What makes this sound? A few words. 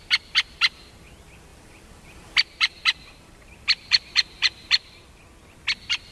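woodpecker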